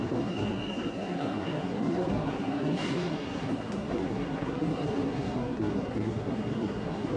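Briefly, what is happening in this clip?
JR West Yamatoji Line electric train running into the platform, its wheels squealing high on and off with a slowly falling motor tone under the running noise.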